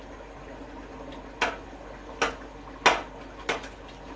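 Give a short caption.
Metal ladle knocking against the side of a metal cooking pot while stirring a curry, five sharp knocks at uneven intervals.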